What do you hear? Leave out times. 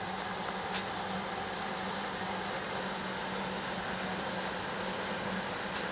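Three XRN-class diesel-electric locomotives passing at the head of a loaded coal train, their diesel engines working with a steady low drone over the rumble of wheels on rail, getting slightly louder.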